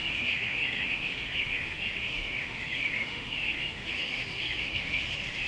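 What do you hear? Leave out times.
Songbirds calling in a dense, unbroken chorus of chirps and chatter, many birds at once; the flock includes American robins.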